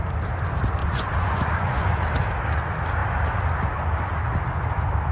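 A ridden horse's hoofbeats on soft sand footing: dull, muffled thuds of a steady gait, heard over a constant low noise.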